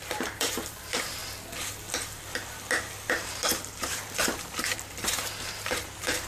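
Steel spoon stirring thick cooked-down tomato masala in an open pressure cooker, knocking and scraping against the metal pot in irregular clinks about two a second, over a low sizzle.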